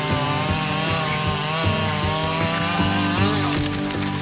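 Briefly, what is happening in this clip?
Gas chainsaw running and cutting wood, its engine revving up and down several times.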